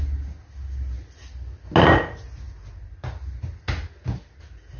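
Wooden rolling pin knocking on a hard countertop while puff pastry dough is rolled and folded: a sharp clack about two seconds in, the loudest, then a few softer knocks and thuds.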